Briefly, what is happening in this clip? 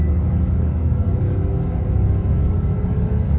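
Steady low rumble of a road vehicle heard from inside its cabin while driving: engine and road noise.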